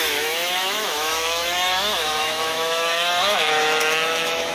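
Jet ski engine accelerating away, its note swinging up and down with the throttle, with quick blips about one, two and three seconds in. Near the end a loud rushing noise comes in over it.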